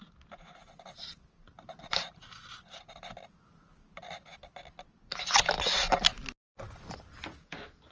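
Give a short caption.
Tin snips crunching and scraping through a dirt bike's plastic rear fender in short, irregular bursts.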